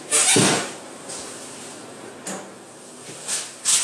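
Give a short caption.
Handling noise from a phone being adjusted and repositioned by hand: irregular knocks, bumps and rustling.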